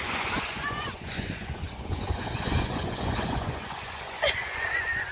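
Shallow sea water and small waves lapping and sloshing, with wind on the microphone. Faint voices are in the background, and a high wavering voice cries out near the end.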